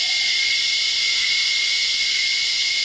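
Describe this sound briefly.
Dense, steady cicada chorus with a high ringing tone, and distant birds calling.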